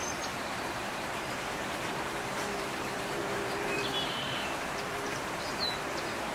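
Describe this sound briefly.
Steady hiss of distant road traffic.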